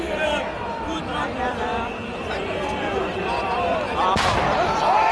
Sector, Bucharest, Romania - Anti graft protest 2017